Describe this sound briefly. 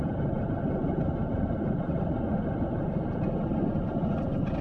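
Wind rushing over a GoPro's microphone as a mountain bike descends at about 35 to 40 km/h: a steady, dull low rumble of air noise.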